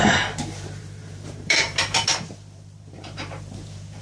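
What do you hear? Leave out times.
Clinks and clatter of a glass and bottles being handled on a table.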